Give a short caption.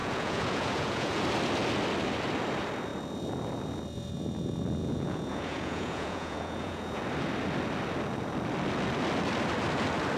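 Onboard sound of an E-flite Blade 400 electric RC helicopter in flight: a loud rush of rotor wash and wind over the camera, with a thin high whine from the motor and gears. The level dips and swells a few times as it manoeuvres.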